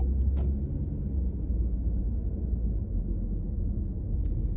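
Steady low rumble of engine and tyres heard inside a moving car's cabin, with a few faint clicks in the first second.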